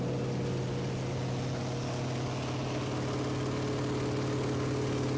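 Antonov An-2's nine-cylinder Shvetsov ASh-62 radial engine and propeller running steadily in flight, heard inside the cockpit.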